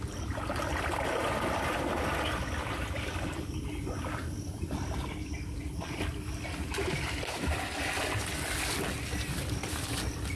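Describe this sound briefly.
Pond water sloshing and splashing as people wade through it working a fishing net, with a low steady rumble underneath and a few sharp clicks.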